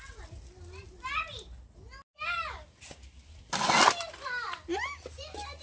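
Young children talking and chattering in high voices, with a loud, short burst of noise about three and a half seconds in. The sound drops out completely for a moment midway.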